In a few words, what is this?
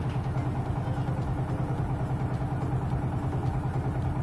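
boat engine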